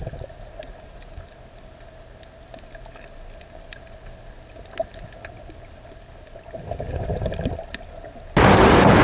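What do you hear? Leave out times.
Muffled underwater sound from a camera held below the surface: faint scattered clicks and soft water swishes, over a faint steady hum.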